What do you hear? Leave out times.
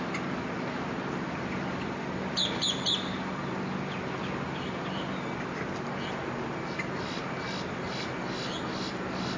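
A Yamaha 150 outboard on a center-console boat running steadily at low speed, a low even hum. Birds call over it, with a few short chirps and rapid strings of repeated calls.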